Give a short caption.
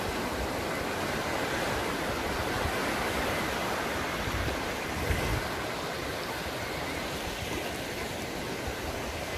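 Sea surf: small waves breaking and washing up a sandy beach, a steady roar of rushing water.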